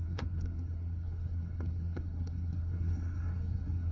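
A trailer wiring plug being pushed into a pickup's bumper-mounted trailer socket, with one sharp plastic click about half a second in and two lighter clicks around two seconds in, over a steady low hum.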